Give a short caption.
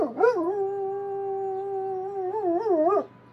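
Dog howling along with a faint, distant siren.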